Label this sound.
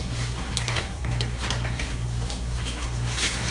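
rustling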